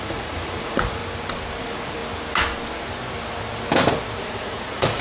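Five sharp metallic clicks as a large tapered snap ring is worked into its groove in a 68RFE transmission input drum with snap-ring pliers, the ring snapping into place.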